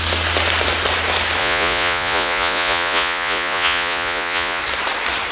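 Concert audience applauding at the end of a two-guitar piece: steady, dense clapping.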